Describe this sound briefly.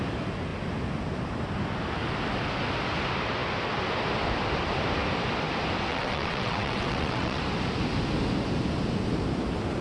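Ocean surf breaking and washing up a pebble beach, a steady rush that swells and eases several times as waves come in and draw back, with wind buffeting the microphone.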